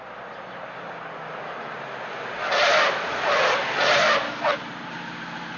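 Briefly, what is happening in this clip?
Box truck's engine running as it drives up.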